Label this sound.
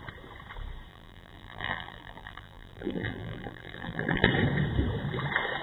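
fish splash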